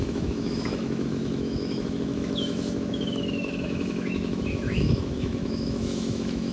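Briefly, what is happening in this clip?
Background birdsong: a bird repeats a short high note at a steady pace, with a couple of longer falling whistles, over a steady low hum and a few faint clicks.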